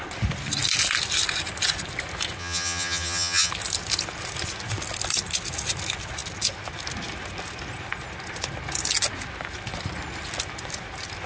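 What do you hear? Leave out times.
Hands preparing ingredients up close: a string of sharp clicks, snaps and crackles.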